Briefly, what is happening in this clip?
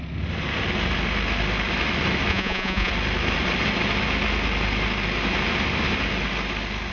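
North American B-25 Mitchell's twin Wright R-2600 radial engines running at high power as the bomber lifts off and climbs past.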